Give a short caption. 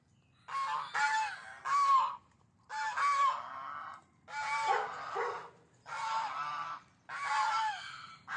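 Domestic geese honking.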